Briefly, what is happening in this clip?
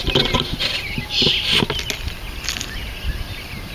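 Handling noise from unhooking a landed bass with metal pliers.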